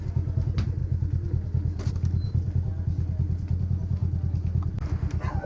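Motorcycle engine running steadily close by, with a fast even pulse, easing off about five seconds in. A couple of sharp clicks sound over it.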